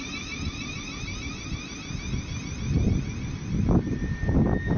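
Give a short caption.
Thameslink Class 700 electric multiple unit arriving at a platform: a steady electric traction whine over a low rumble, growing louder as the train comes alongside.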